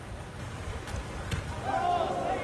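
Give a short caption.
A short referee's whistle blast.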